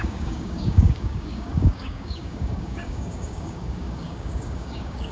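Outdoor yard ambience: faint, short bird chirps scattered through, over a low rumble, with two dull low thumps about a half and one and a half seconds in.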